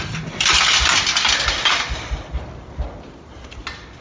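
A burst of rattling and metallic clinking about half a second in, fading over the next second or so: a wire cage trap being handled, with a camo fleece rubbing on the microphone. Faint rustling follows.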